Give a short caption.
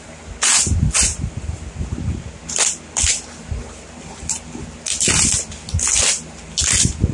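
Cardboard mailer being torn open by hand.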